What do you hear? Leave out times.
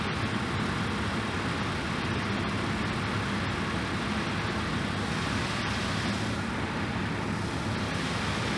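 Suburban SF-30FQ RV furnace blower running steadily with the access cover off, while the burner fails to light. The technician blames a bad high limit switch.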